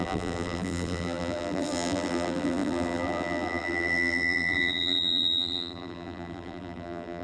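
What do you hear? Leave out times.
NJ Transit bilevel commuter train passing at speed, its wheels running and clattering over the rail joints and the crossing in a steady loud rush.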